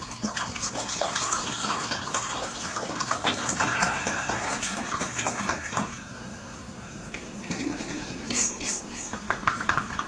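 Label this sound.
liquid pouring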